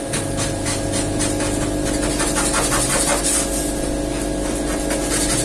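Black felt-tip pen scratching on paper as it shades in a dark area with quick back-and-forth strokes. The strokes are faint and come in short runs.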